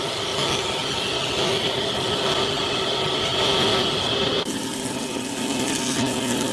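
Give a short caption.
Nisino wood planer running and planing a board, the cutterhead shaving the timber with a steady noise.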